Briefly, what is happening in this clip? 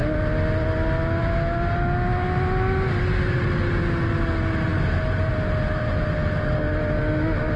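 The 2012 Kawasaki ZX-6R's inline-four engine running through an M4 Tech 1 aftermarket exhaust, heard from the rider's seat while cruising.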